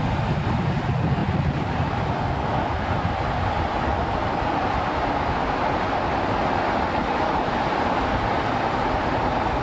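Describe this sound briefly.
2002 Audi S4's twin-turbo 2.7-litre V6 pulling under acceleration, heard from outside the car body under a heavy rush of road and wind noise.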